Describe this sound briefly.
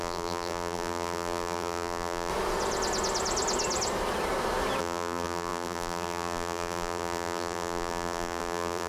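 Honey bees buzzing in a steady hum at a hive entrance, many of them fanning and scenting with their Nasonov glands after finding their queen.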